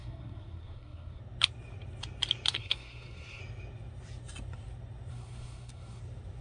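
Small sharp clicks of a gel polish bottle and its brush cap being handled: one click about one and a half seconds in, then a quick run of clicks a second later as the brush goes back into the bottle. A steady low hum runs underneath.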